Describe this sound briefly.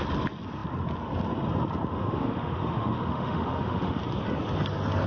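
Wind buffeting a phone's microphone while riding a bicycle, a steady rushing noise.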